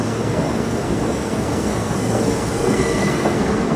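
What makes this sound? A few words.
subway train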